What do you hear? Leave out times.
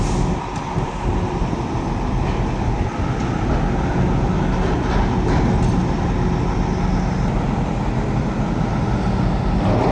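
Heavy diesel engines of a semi-truck tractor and a truck crane running steadily, swelling now and then as the crane works.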